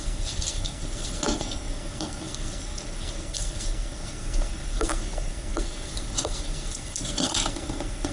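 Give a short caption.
Footsteps crunching over grit and debris on a concrete floor: irregular sharp crunches and cracks over a low hiss.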